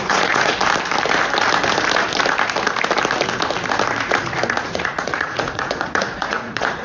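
Applause: many people clapping at once, dense and steady, thinning out near the end.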